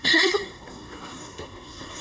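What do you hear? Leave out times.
Horn on a toddler's toy ride-on cycle sounding in high, squeaky, warbling notes.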